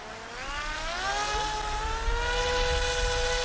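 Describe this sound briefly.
A radio-controlled model boat's sound: a faint steady hum.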